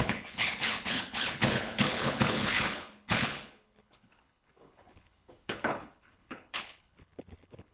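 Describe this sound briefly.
Cordless drill/driver driving screws to fix wooden mounting blocks and plastic pipe hangers to a wall.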